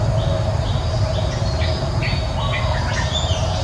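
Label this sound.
birds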